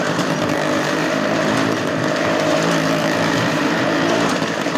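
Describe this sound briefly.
Motorcycle engine running loudly and steadily as the bike circles the vertical wooden wall of a well-of-death drum, held at constant revs with no let-up.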